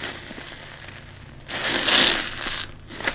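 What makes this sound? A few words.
sponge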